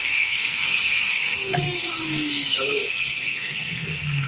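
Electric angle grinder with an abrasive disc buffing the rubber inside a motorcycle tubeless tyre, roughening the surface around a cut ready for a patch. It makes a steady high hiss; about a second and a half in the sound drops off sharply, then fades steadily as the grinder winds down.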